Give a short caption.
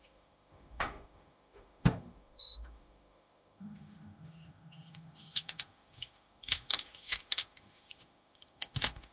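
Irregular small clicks, taps and scrapes of makeup tools, glass and plastic lipstick containers being handled.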